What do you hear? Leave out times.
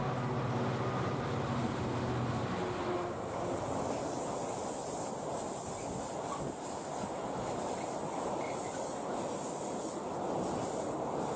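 A diesel multiple unit passing close by, its engines droning steadily.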